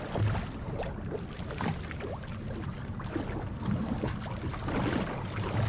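Choppy sea water slapping and sloshing against the hull of a drifting fishing boat, over a steady low rumble, with a few scattered knocks.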